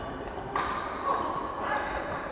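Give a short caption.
Badminton rally in a large indoor hall: sharp racket hits on the shuttlecock.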